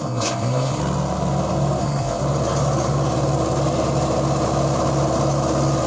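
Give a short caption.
Mahindra Arjun Ultra-1 555 DI tractor's four-cylinder diesel engine running under heavy load as it drags a loaded trailer through soft mud, with a regular low throb.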